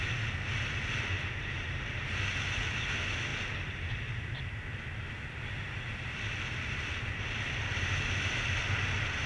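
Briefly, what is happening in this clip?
Wind rushing over the microphone of a helmet-mounted camera in paraglider flight.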